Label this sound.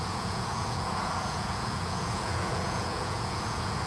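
background noise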